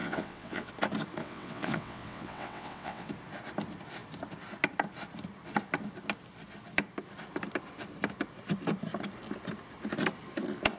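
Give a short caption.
Metal hand tools and fasteners clinking and rattling while a car battery's hold-down is unbolted: a run of irregular sharp clicks and knocks.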